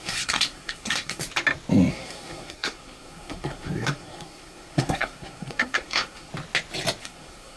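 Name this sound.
mosaic tiles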